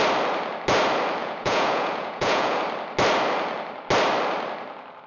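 Smith & Wesson M&P Shield 2.0 pistol fired six times in steady succession, about one shot every three-quarters of a second, each shot ringing on in the echo of an indoor range. The echo of the last shot dies away near the end.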